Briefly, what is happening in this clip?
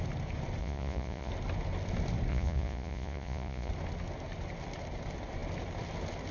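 Steady low rumble of road traffic with a light hiss of rain, rising and falling slightly in level.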